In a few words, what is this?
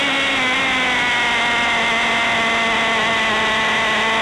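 nitro RC engine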